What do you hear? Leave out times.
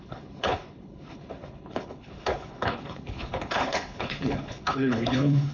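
Irregular clicks, taps and knocks of a Traxxas Bandit RC buggy's body shell being pressed and worked onto its chassis, with a few sharper knocks among them; the shell is not staying on.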